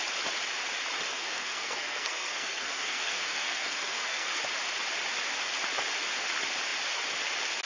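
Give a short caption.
Water from a small cascade splashing steadily down a bare rock face.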